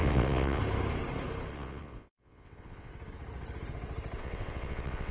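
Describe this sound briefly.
Yezdi Scrambler's 334 cc single-cylinder engine running as the bike is ridden along a rough road and dirt trail.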